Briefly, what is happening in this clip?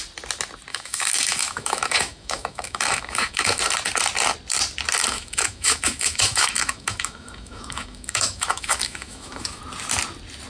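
Small plastic bags of diamond-painting drills crinkling and rustling as they are handled and opened, with scattered light clicks and rattles of the tiny resin drills going into sorting trays.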